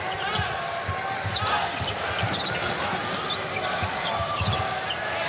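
Basketball being dribbled on a hardwood court, with sneakers squeaking now and then, over steady arena crowd noise.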